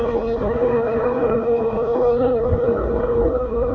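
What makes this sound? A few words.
motorcycle engine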